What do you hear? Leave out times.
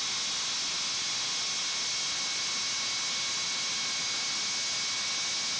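Ilyushin Il-86's Kuznetsov NK-86 turbofan engines running on a ground run: a loud, steady jet whine over a strong hiss.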